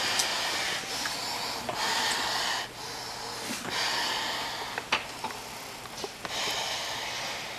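Heavy breathing through a military gas mask: about four hissing breaths, each about a second long, with a few sharp clicks between them.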